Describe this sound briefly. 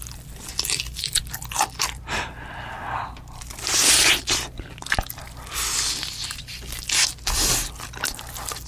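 Close-miked biting and chewing of crispy fried chicken coated in thick spicy sauce: irregular crunches of the fried crust between stretches of chewing.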